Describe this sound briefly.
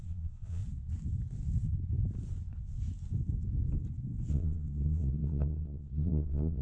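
Wind buffeting the microphone.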